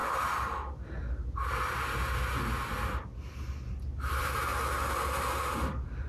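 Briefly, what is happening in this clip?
A person breathing hard and audibly while holding a side plank.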